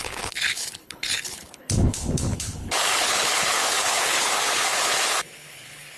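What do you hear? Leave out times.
A knife cutting and knocking on a board, with clinks and clatter of kitchen utensils.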